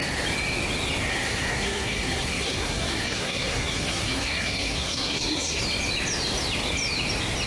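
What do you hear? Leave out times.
Many small birds chirping in quick, high calls over a steady hiss of outdoor background noise.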